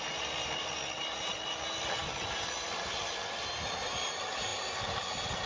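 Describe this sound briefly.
Small chainsaw running steadily with its chain buried in a thick log, cutting down through the wood: a continuous high whine that holds its pitch throughout.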